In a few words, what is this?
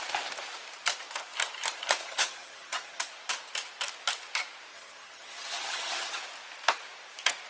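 knocking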